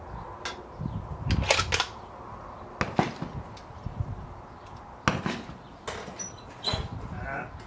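Rifle shots from other lanes on a firing line: several sharp cracks a second or two apart, mixed with lighter clicks.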